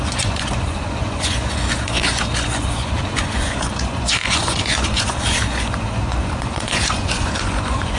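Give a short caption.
Glossy paper booklet being handled and its pages turned, with scattered rustles, scrapes and light clicks.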